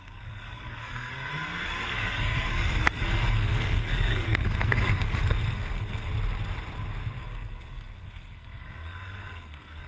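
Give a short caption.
Arctic Cat snowmobile engine pulling away.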